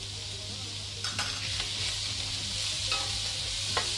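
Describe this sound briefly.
Sliced pork and carrot stir-frying in a wok: a steady sizzle.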